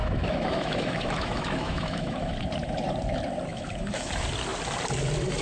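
Water sloshing in a pot of scalding water as a chicken carcass is dunked, then water pouring and dripping off the wet bird as it is lifted out, from a little over three and a half seconds in.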